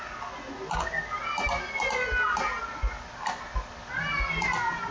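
Computer keyboard keys and mouse buttons clicking during copy-and-paste editing: about ten scattered sharp clicks, some in quick pairs. A faint wavering voice-like sound lies between them.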